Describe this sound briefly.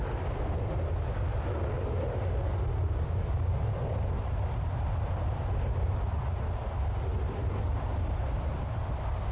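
Strong wind buffeting the microphone in a continuous low rumble.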